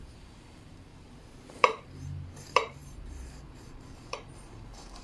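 Kitchen knife cutting through a soft baked fruit cake, its blade clicking sharply against the plate three times: two clicks about a second apart, then a fainter third a moment later.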